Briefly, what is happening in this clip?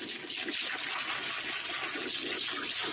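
A stream of water pouring and splashing into a ceramic toilet bowl as it fills with muddy, frothy water, with water sloshing as a hand stirs a lump of mud in the bowl.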